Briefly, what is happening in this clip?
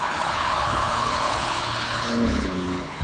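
Cars passing at speed on a race track: a swelling rush of tyre and engine noise.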